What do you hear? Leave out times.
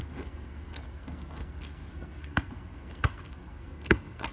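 Basketball bouncing on asphalt.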